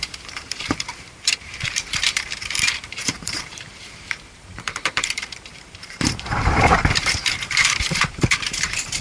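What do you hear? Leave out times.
Hands working wiring inside a heat pump's sheet-metal control box.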